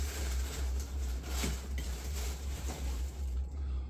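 Styrofoam packing being handled and pulled apart, rubbing and scraping with small knocks and one sharper knock about one and a half seconds in, over a steady low hum.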